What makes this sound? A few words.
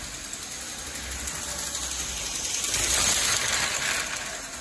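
toy train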